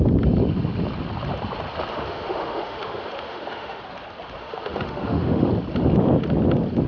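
Wind buffeting the microphone of a moving mountain bike, with the tyres swishing through mud and puddled water and small rattles from the bike. The noise eases off in the middle and picks up again about four and a half seconds in.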